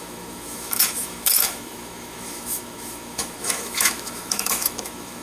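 Small plastic toy train track pieces being set down and tapped on a tabletop: a series of light, irregular clicks and taps.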